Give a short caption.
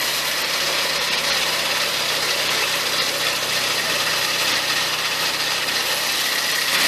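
The petrol engine of a swing-blade portable sawmill running steadily.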